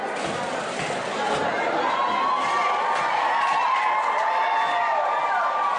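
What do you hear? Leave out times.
Crowd of spectators in a stadium stand, many voices talking and calling out at once, with a few knocks.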